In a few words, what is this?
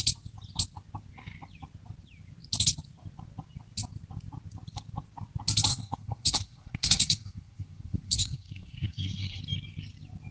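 clicks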